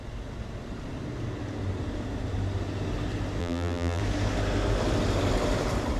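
A road vehicle approaching on the street, its engine and tyre noise swelling gradually and steadily louder.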